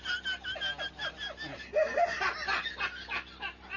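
A man laughing hard and uncontrollably, in quick repeated high-pitched bursts.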